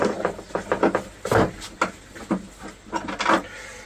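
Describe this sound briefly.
Hands working the twin-motor drive unit out of an old model boat's hull: irregular clicks, knocks and rattles of small parts being handled.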